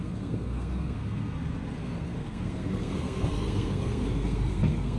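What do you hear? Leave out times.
Hammer blows on timber formwork.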